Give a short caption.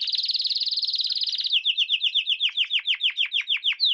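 Domestic canary singing: long, fast trills alternate with runs of rapid rising chirps.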